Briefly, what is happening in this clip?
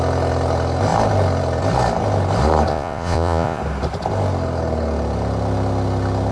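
BMW engine heard at the exhaust tips.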